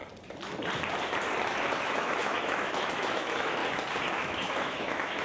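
An audience claps in applause. It starts about half a second in, swells quickly, then holds steady.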